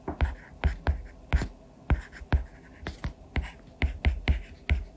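A stylus tapping and writing on a tablet's glass screen: short, sharp, irregular clicks, about three a second, as an equation is handwritten.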